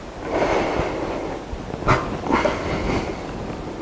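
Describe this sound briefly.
A lathe scroll chuck being tightened with a T-handled chuck key: a series of short grinding, rattling turns of the key.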